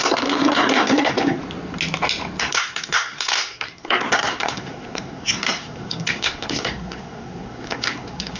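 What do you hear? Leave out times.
Plastic case of an HP HSTNN-IB51 laptop battery pack being pried and broken apart with pliers and a screwdriver: a long irregular run of sharp cracks and snaps, with a few stretches of scraping and rattling.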